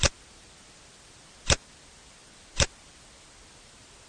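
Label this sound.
mouse click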